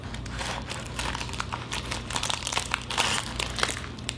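Crinkly plastic wrapping around a wave brush crackling as it is handled and pulled out of its box: an uneven run of crinkles.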